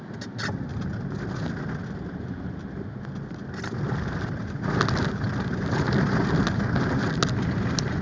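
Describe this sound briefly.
Inside a car driving on a snow-packed, slushy road: steady engine and tyre noise, with scattered sharp clicks and ticks throughout.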